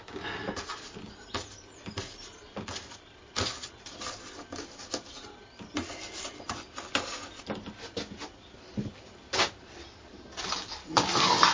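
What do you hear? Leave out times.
Clicking and clattering of screws and hand tools being handled while a vacuum cleaner is taken apart.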